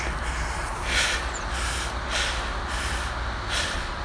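A person breathing hard while lunging up stairs, with short sharp breaths about once a second over a steady low rumble.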